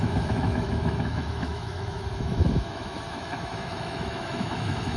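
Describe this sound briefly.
John Deere 700K crawler dozer's diesel engine running under load as it pushes fill dirt with its blade, with the clatter of its steel tracks.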